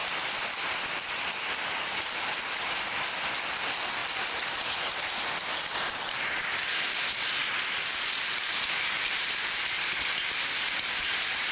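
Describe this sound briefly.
Many shuttle power looms running together in a weaving shed: a loud, steady, dense clatter in which no single beat stands out.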